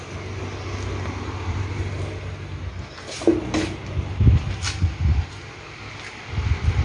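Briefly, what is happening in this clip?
A low steady hum.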